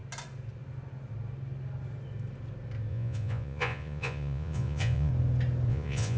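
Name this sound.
backlight tubes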